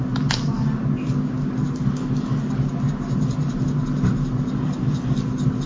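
Handheld black pepper grinder being worked over a bowl: a run of quick, dry little clicks, thickest from about one and a half to four seconds in, over a low steady hum.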